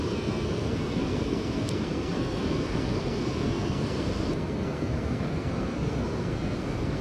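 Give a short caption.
Steady rush of whitewater spilling over a low-head dam on a river, heavy and deep in tone.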